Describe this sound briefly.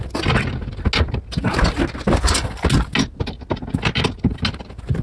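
Light clicking and rattling of a sheet-metal plate and screws being handled and set in place.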